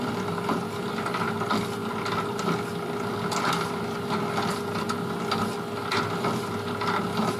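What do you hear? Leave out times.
Electric drill running slowly with a steady hum, turning a knitting needle in its chuck, with light irregular clicks as a fine copper wire is wound between the turns of a wire coil.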